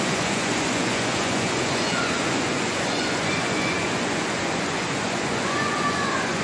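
Loud, steady rush of a mountain stream's whitewater pouring through a narrow rock gorge, an even roar with no breaks.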